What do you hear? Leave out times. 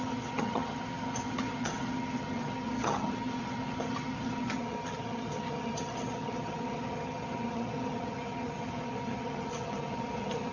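Steady machinery hum with a few fixed tones over a low drone, as in a ship's galley. Scattered short clinks and knocks of cookware and utensils come through it.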